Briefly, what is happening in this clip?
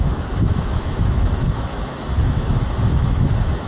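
Wind buffeting a camera microphone outdoors: an uneven, gusty low rumble that rises and falls.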